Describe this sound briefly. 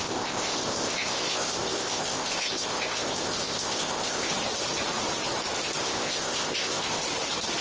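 Steady rain, an even hiss with individual drops ticking on a surface.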